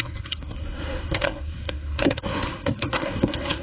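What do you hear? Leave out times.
Handling sounds on a kayak deck as a largemouth bass is held by the lip and unhooked: a string of sharp clicks, taps and knocks.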